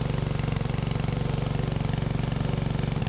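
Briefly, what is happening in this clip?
Small petrol-engine water pump starting with its spark plug freshly cleaned.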